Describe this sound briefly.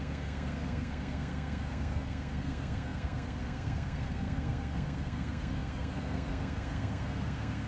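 An engine idling steadily, a low even hum that holds the same speed throughout.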